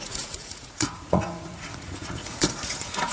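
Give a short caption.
Firewood burning in a small round metal stove with its door open.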